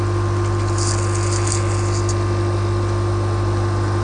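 Steady low electrical hum of microsoldering bench equipment, with a faint scratchy rustle about a second in.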